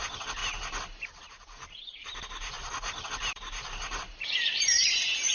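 Pencil scratching on paper in two strokes, the first about a second long and the second about two and a half seconds. Near the end come high, quick chirping tones.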